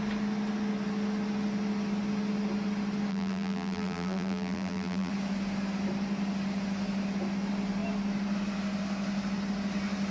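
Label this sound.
diesel engine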